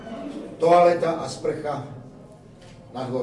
Ladislav Mrkvička čte ve Výčepu vína U Hrabala úryvek z knihy V rajské zahradě trpkých plodů o Hrabalovi a jeho životě v Libni od Moniky Zgustové . Noc literatury změnila na jeden večer pusté ulice kolem Palmovky v živou čvrť plnou lidí kvačících z jednoho místa čtení na druhé.